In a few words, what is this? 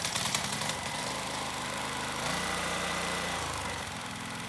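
tiller engine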